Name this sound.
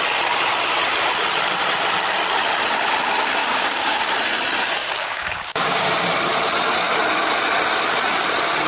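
jigsaw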